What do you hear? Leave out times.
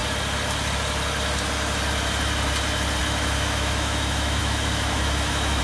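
BMW Z4 sDrive35is twin-turbo straight-six idling steadily.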